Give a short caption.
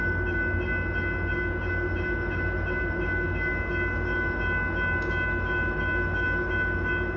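Metra bilevel commuter train standing at the platform.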